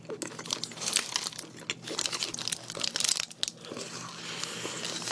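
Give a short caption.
Close-miked eating of a chicken burger: bites and chewing with many small crunches, mixed with the burger's paper wrapper crinkling and rustling in the hands.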